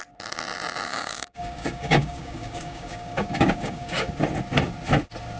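Workshop fabrication sounds: a brief hissing noise, then after a cut a run of irregular knocks and clanks, about seven over four seconds, as steel stove parts are handled, over a faint steady hum.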